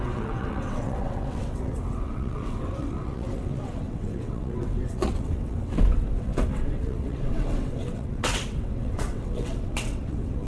The best thing about being adult is drinking chocolate for breakfast.